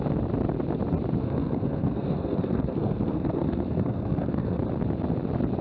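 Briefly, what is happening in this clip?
Loud, steady wind rush buffeting the microphone of a camera on a motorcycle moving at road speed, with the motorcycle's engine running underneath.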